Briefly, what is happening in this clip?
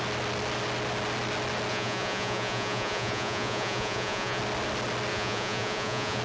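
A small aircraft's engine and propeller running at a steady speed in flight, over a constant rush of noise.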